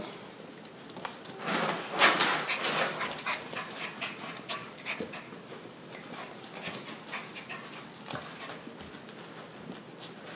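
A 15-week-old male puppy breathing hard and scuffling as it plays, loudest in a flurry of rapid, noisy breaths about one and a half seconds in.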